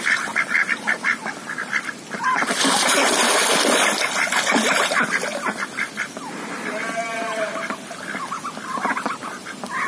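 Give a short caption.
A flock of domestic waterfowl calling repeatedly.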